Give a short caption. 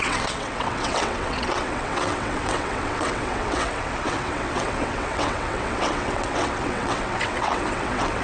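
Close-up eating sounds: crisp crunching on a raw bok choy leaf and chewing, in many short irregular crunches.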